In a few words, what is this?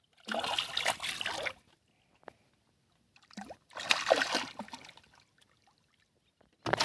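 water splash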